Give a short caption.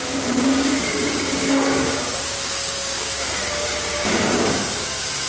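Clamshell pipe-cutting and beveling machine cutting a 52-inch steel pile, its hose-fed air motor giving a steady loud hiss with a faint steady whine.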